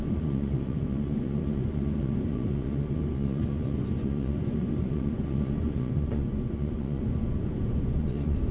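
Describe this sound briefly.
Steady airliner cabin noise inside an Airbus A330-200 on descent: airflow and the drone of its General Electric CF6 turbofan engines, with a faint steady high whine.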